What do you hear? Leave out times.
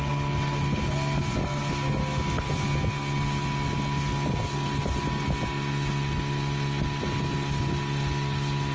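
Outboard motor running at a steady cruising speed, driving a small aluminum boat, with irregular thuds of the hull slapping small waves and some wind on the microphone.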